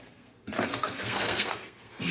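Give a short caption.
Toiletry bottles, an aerosol can and a plastic bin being handled and pulled out of a bathroom under-sink cabinet: irregular clattering and knocking of containers against the cabinet floor and each other, in a dozen or so separate bursts with short pauses between.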